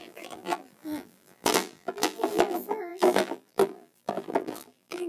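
A child's voice with no clear words, joined from about one and a half seconds in by a run of sharp clacks and knocks, roughly every half second, from plastic model horses being handled on the floor.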